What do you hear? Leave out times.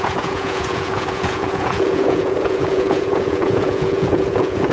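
Outboard motor running steadily with one even engine tone, the small boat's hull knocking on the chop now and then.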